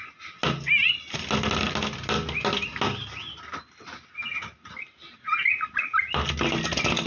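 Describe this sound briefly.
Small birds chirping in quick, high twittering calls.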